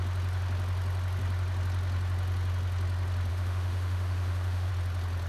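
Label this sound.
tractor engine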